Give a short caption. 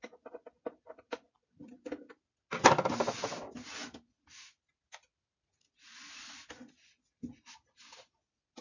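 A screwdriver turning small screws into the sheet-metal cover of a mini hi-fi system, a run of light clicks and ticks.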